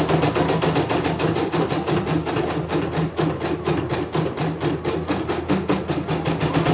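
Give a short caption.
CNY E900 computerized embroidery machine stitching a design: a fast, even needle clatter with the hoop carriage stepping along.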